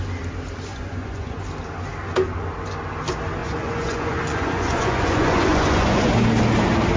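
A few sharp knocks as a knife cuts into a tuna's head against a wooden chopping block, over steady background noise that builds to a peak near the end.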